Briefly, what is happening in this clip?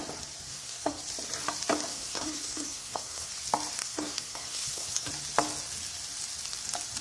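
Finely chopped onion sizzling steadily in a little hot oil in a frying pan: the onion is being lightly fried, not browned.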